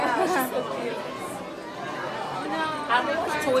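Speech only: several people chattering in a crowded indoor hall, with no other distinct sound.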